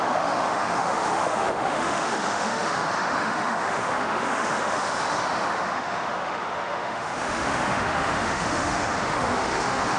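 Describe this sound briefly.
Steady freeway traffic noise: cars and semi-trucks passing on wet pavement, a continuous tyre hiss with a deeper rumble that grows and fades.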